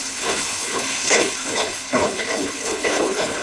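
Diced potatoes and spices frying with a steady sizzle in a metal pan, stirred with a spoon that scrapes against the pan, with one sharp clink a little under one and a half seconds in.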